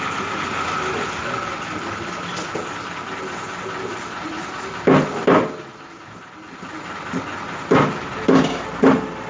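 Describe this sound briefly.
A kitchen knife chopping on a wooden cutting board, seven sharp strikes.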